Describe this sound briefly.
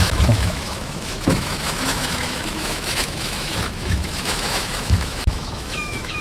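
Hands in thin plastic gloves pulling apart steamed chicken, a steady crinkling, rustling and soft tearing with small clicks.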